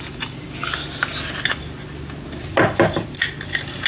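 Small clicks and metallic clinks of a Garmin T5 GPS dog collar being handled: its opened plastic housing and metal strap buckle knocking together. Two sharper clicks come close together about three seconds in.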